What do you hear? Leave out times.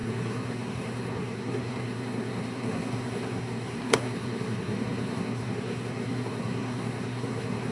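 A steady low background hum.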